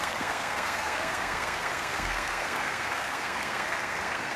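A large audience applauding, an even, sustained round of clapping.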